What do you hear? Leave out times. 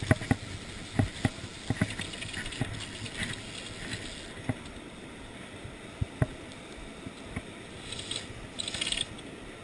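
Camera handling noise: irregular knocks, clicks and rubbing of hands gripping a cork fly-rod handle close to a GoPro housing, over a faint steady rush of river water.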